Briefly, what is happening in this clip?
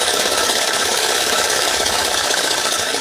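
Go Go Bird RC ornithopter's battery-powered motor driving its plastic-film wings, flapping rapidly.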